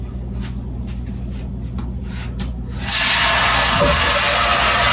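A hot metal frying pan hissing and steaming as tap water hits it in the sink; the loud hiss starts suddenly about three seconds in and keeps going, with a soft knock about a second later. Before it there is only faint handling noise.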